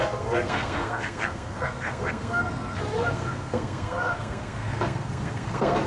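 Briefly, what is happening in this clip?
Canada geese honking and ducks quacking on the water, calling in irregular bursts.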